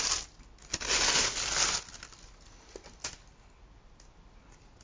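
Tissue paper rustling and crinkling as it is handled in a cardboard shoebox: two loud spells in the first two seconds, then only a few faint clicks and light handling noises.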